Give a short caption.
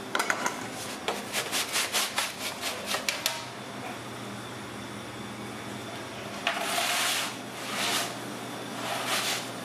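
Pizzeria kitchen with a steady machine hum.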